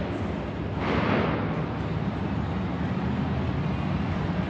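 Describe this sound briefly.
Monster truck engine rumbling low and steady in a large echoing arena.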